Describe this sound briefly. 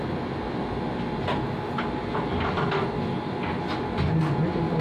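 Steady equipment-room hum with scattered sharp clicks and knocks.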